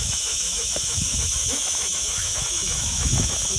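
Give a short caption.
Dogs panting in the heat, over a steady high hiss.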